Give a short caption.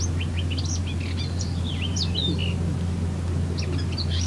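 Garden songbirds chirping and twittering in many short, high phrases, over a steady low hum.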